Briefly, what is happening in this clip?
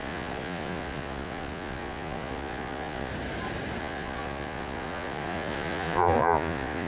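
A dog barking and yipping in short calls.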